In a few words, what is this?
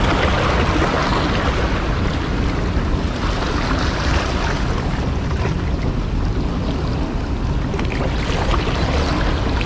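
rushing water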